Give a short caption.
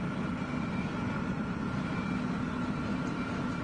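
Motor grader's diesel engine running steadily: a constant low hum with a thin, steady whine above it, unchanging throughout.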